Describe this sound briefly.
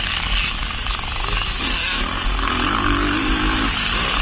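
Honda CRF450 motocross bike's single-cylinder four-stroke engine revving up and down hard through the gears, its pitch climbing under throttle and dropping at each shift or roll-off, with heavy wind buffeting on the helmet-mounted camera.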